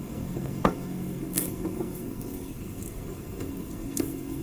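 A few small sharp clicks and taps as fingers and a metal tool work at the plastic AM3+ CPU socket on a motherboard, the sharpest about a second in, over a steady low hum.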